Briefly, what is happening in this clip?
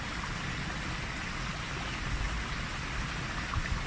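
Heavy torrent of white water rushing and churning down a rocky channel, a steady hiss-like rush.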